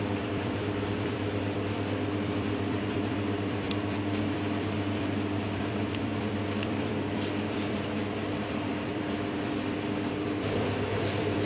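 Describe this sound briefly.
Blower door fan running steadily, holding the building at a pressure difference for an air-tightness test: a constant, even hum.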